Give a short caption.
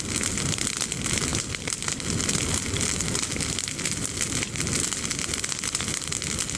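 Bonfire of freshly pruned green olive branches crackling and popping steadily with a dense, irregular stream of snaps.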